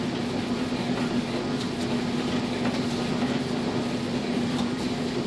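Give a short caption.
Electric motor of a commercial flour-and-dough machine running steadily.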